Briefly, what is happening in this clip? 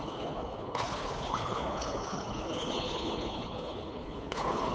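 A badminton rally on an indoor hall court: a few sharp racket smacks on the shuttlecock and short high squeaks of court shoes on the floor, with voices from other courts in the background.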